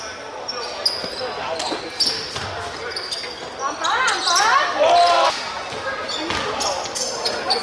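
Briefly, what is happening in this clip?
Basketball game in a sports hall: the ball bouncing on the hardwood court amid players running, with loud shouts from players and onlookers that come and go, echoing in the large hall.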